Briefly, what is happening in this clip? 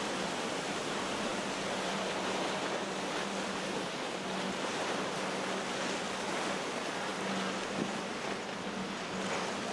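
Choppy inlet surf and wind making a steady rushing wash, with a boat engine's low, steady drone underneath.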